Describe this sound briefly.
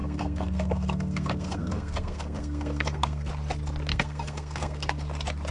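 Hooves of a passing string of pack mules clopping on the trail, many uneven steps overlapping.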